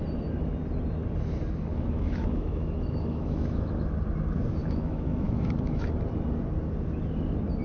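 Steady low hum of a bow-mounted electric trolling motor, with short high bird chirps now and then and a few sharp ticks.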